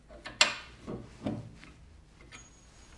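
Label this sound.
lathe faceplate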